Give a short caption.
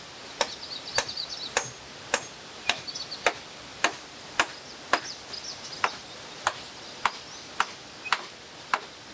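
Hammer blows on a bamboo ridge pole, fixing it along a bamboo roof.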